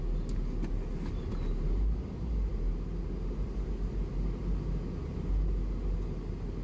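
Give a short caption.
Car cabin noise picked up by a dashcam while driving slowly: a steady low rumble of engine and tyres.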